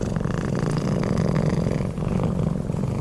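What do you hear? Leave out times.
A domestic cat purring steadily: a continuous low rumble with a fast, even pulse.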